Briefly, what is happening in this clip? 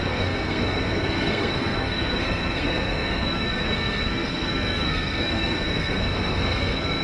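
Slow Stick model plane's electric motor and propeller running at full throttle in a steady climb: one high, steady whine, with airflow rushing over the onboard microphone.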